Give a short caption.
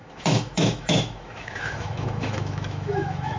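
Three quick, sharp taps of a mason's trowel against fresh mortar and the concrete block wall around a utility box.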